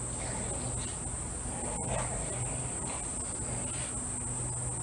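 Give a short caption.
Insects keeping up a steady high-pitched drone.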